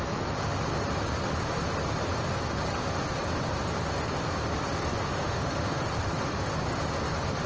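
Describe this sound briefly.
Steady hiss of radio static between air traffic control transmissions.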